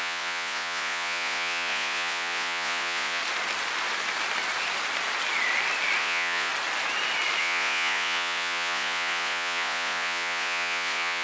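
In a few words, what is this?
audience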